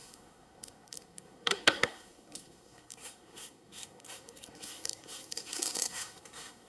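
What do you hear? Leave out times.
A stiff card sand-art sheet being handled, with rustling, flexing and scraping as it is lifted and tilted, and scattered taps on the table.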